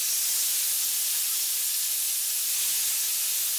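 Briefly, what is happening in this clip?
Marinated chicken pieces sizzling in hot oil in a kadai, a steady loud hiss as the wet yogurt marinade hits the oil just after the chicken goes in.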